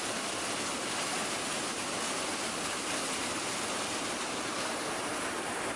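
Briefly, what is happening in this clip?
Wastewater pouring over a concrete weir and churning into a concrete channel: a steady rush of falling, splashing water.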